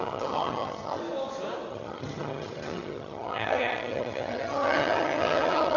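Voices of onlookers in a large, echoing hall calling out during a boxing bout, with one short dull thud about two seconds in.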